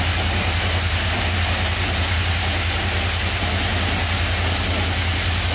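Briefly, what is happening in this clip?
Touchless automatic car wash spraying a side-by-side UTV: a steady hiss of high-pressure water spray over a continuous low drone.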